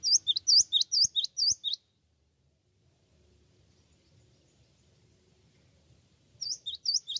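Cinereous tit (gelatik wingko) singing: two bursts of about six quick, high, down-swooping notes each, one about half a second in and another near the end.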